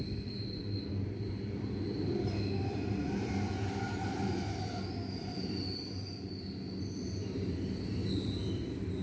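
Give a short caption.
Hopper wagons of a freight train rolling past on the rails just behind its Pacific National TT-class diesel locomotives.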